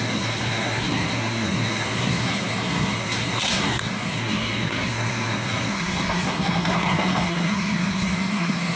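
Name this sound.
engine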